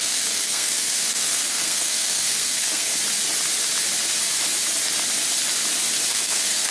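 Stir-fry sauce sizzling in a hot wok as it thickens, a steady hiss with a few small scattered pops.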